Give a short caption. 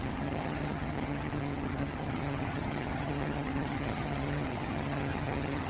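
An oil tanker's machinery droning steadily as the ship gets under way: a constant hum over a low rumble, with no change in level.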